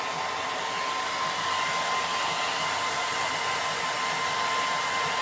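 A hair dryer running steadily: an even rush of air with a thin, constant whine.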